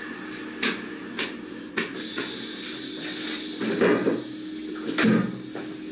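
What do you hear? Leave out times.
A few sharp clicks and knocks.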